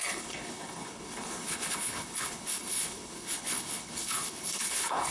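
A thin utensil scraping and clicking into a raw apple as its core is dug out: faint scrapes with a few sharp clicks, the loudest near the end.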